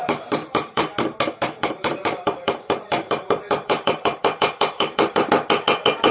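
Small toy hammer tapping rapidly and steadily on a plaster dig-kit egg resting on a plate, about five or six strikes a second, chipping away the plaster. The tapping stops just before the end.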